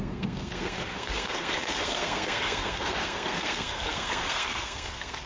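Wind blowing across the microphone with a steady rustling noise, and one sharp light knock about two seconds in.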